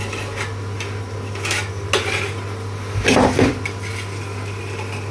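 Metal spatula scraping along a plastered wall as polyurethane sealant is smoothed into a crack. A sharp double knock comes about three seconds in and is the loudest sound.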